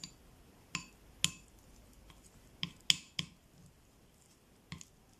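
Small plastic spoon clicking against a ceramic bowl while mashing soft cheese, about seven short, sharp clinks at irregular intervals.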